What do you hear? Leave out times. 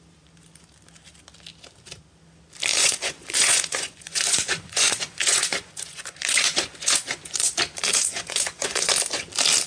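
Hands pressing and squeezing slime, giving dense crackling and popping. It comes in several stretches broken by brief silences.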